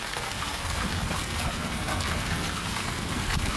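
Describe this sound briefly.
Steady rain during a thunderstorm, with several low rumbles of thunder coming and going.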